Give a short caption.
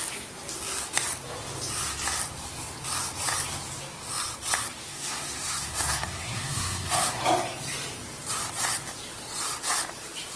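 Kitchen knife slicing a peeled raw banana on a wooden chopping board: repeated cuts, each ending with a light tap of the blade on the board.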